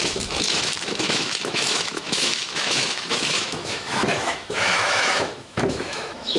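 Footsteps crunching on loose gravel as wooden pallets are carried. About four and a half seconds in, a wooden pallet scrapes on a concrete floor and knocks as it is set down.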